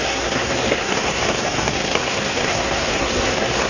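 Heavy rain falling steadily on foliage and ground, an even hiss that holds at one level throughout.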